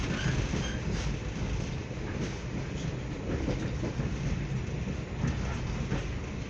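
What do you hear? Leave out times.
Steady rumble of a moving passenger train heard inside the carriage: wheels running on the rails, with a few faint clicks now and then.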